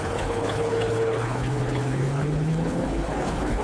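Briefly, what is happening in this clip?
BMW 335i's twin-turbo 3.0-litre straight-six pulling away under acceleration, heard from inside the cabin with road noise.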